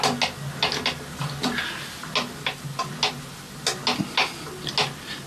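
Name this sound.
clicks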